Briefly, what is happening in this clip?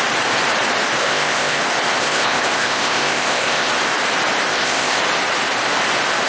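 Heavy, pouring rain: a steady, even hiss without a break.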